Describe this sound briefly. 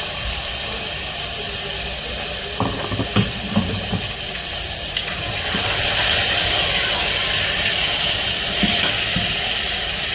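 Yoghurt-and-lemon-marinated lamb sizzling in hot oil and frying onions in a stainless steel pot.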